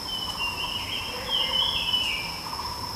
Hualong Ln., Yuchi Township 魚池鄉 - Bird and Frog sounds
Bird sounds, Frog sounds
Zoom H2n MS+XY
Nantou County, Yuchi Township, 華龍巷43號, 4 May